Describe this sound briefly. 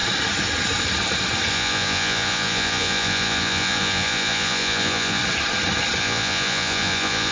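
Light handling knocks and clicks.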